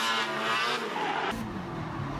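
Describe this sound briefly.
Two Nissan S13 drift cars drifting in tandem: engines revving up and down with tyres squealing and skidding.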